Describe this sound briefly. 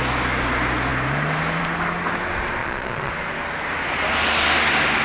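A motor vehicle driving past on the street.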